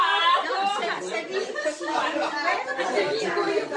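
Several people talking over one another in Italian, lively chatter at a table in a large room, with one woman's voice rising high in an exclamation at the start.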